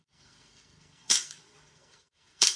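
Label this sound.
airsoft gun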